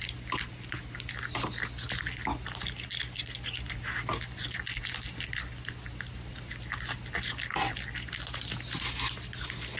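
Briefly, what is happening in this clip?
A cat chewing and crunching dry kibble mixed with wet canned food: faint, irregular crunches and clicks.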